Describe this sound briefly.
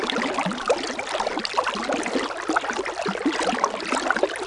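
Gentle lake waves lapping at the shore: a steady fine splashing that goes on without pauses.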